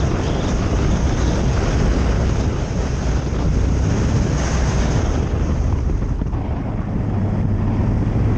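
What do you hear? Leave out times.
Honda Varadero motorcycle riding along a gravel road, heard from an onboard camera: heavy wind rush on the microphone over the steady engine and tyre noise.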